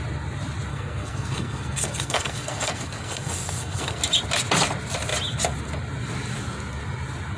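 A paper envelope rustling and a few light clicks and taps of a thin sheet-metal mailbox as the envelope is slid into it, over a steady low rumble.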